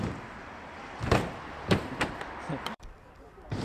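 Freestyle scooter coming down off a jump onto the concrete funbox and ground: a series of sharp knocks and clatter from the deck and wheels, the loudest about a second in.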